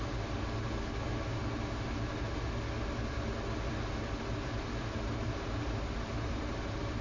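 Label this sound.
masking tape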